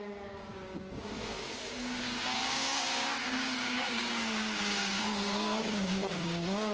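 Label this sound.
rally car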